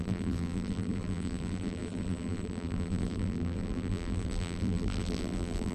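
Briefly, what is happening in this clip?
Noodle-sheet steaming machine running: a steady low machine hum from its motor-driven conveyor belt and pulleys, with a few light clicks and knocks now and then.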